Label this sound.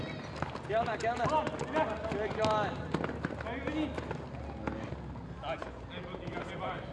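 soccer players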